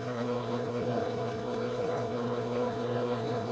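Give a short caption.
Drill press motor running at a steady hum while it spins a swaged bullet whose nose is being shaved by a hand-held cutter.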